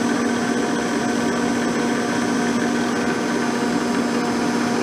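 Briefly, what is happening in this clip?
Abene horizontal milling machine running at about 170 rpm, its 4-inch carbide-insert cutter taking a 30-thousandths cut along a rough cast-iron straight-edge casting. A steady machine drone with a constant low tone.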